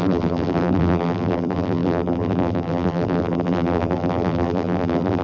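Steady riding noise of a motorcycle on the move: wind rushing over the microphone, mixed with the engine running.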